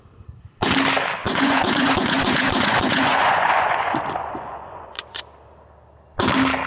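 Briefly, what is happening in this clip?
Handgun fired in two rapid strings of about eight shots each.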